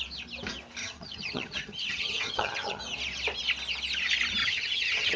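A flock of Silkie chicks, about three weeks old, peeping continuously. Many short, high, falling peeps overlap into a dense chorus, with a few brief scuffing knocks.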